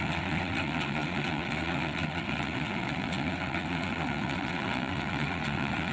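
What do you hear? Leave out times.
Kubota DC-70 Plus rice combine harvester running steadily while harvesting: the diesel engine's constant low hum with the clatter and whirr of its cutting and threshing machinery.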